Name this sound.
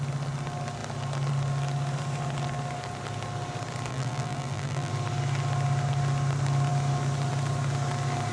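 diesel locomotive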